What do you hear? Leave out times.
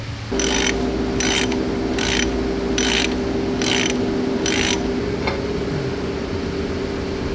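Ratchet wrench clicking in short bursts as it winds a bearing puller's screw to draw a gear and bearing off the differential shaft.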